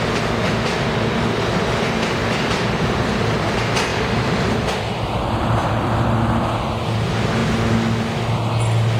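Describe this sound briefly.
New York City Subway train running along the platform track, a loud, even rumble of steel wheels on rail with a steady low hum and a few sharp clicks.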